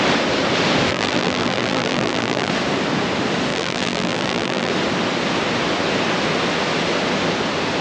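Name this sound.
ocean waves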